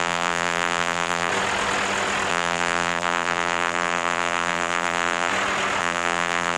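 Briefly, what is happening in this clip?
Helicopter in flight heard from inside the cabin: a steady drone of engine and rotors with a low hum over a broad hiss.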